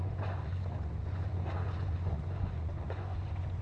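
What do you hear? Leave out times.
A steady low hum with faint wind on the microphone, over which a large flock of cormorants and white pelicans on the water makes scattered short calls and splashes.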